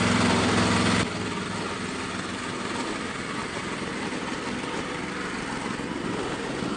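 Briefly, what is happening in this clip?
Small gasoline engine of a red rear-tine rototiller running steadily as it churns dry soil, close and loud.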